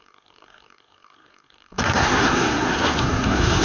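Complete silence for about two seconds, then a faint, steady drone of distant motorcycle engines with open-air background noise, broken by one sharp click near the end.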